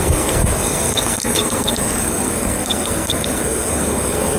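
Insects trilling in a steady, high, pulsing chorus, with a few soft low thumps in the first second and a single sharp click about one and a half seconds in.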